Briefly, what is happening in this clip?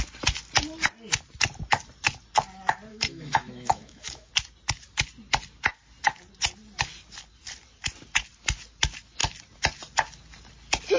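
Pestle pounding shallots, garlic and chilli in a clay mortar.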